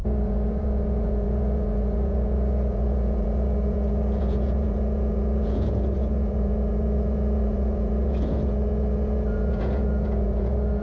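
An engine running steadily at a constant speed, with a few faint knocks over it.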